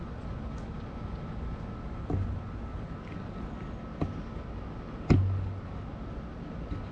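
Three sharp knocks over a low, steady outdoor rumble with a faint steady hum; the loudest knock, about five seconds in, is followed by a short low boom.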